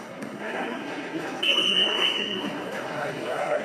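A buzzer sounds once, a loud, steady, high tone lasting about a second, a little under two seconds in. Spectators' voices call out around it.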